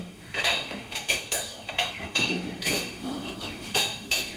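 White ceramic bowls clinking against one another as they are lifted from a plastic dish rack and stacked: a quick, irregular run of sharp clinks, each with a short ring.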